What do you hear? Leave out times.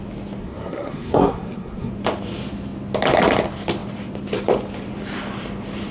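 Hands unboxing a smartphone: scattered taps and knocks of the cardboard box, lid and tray.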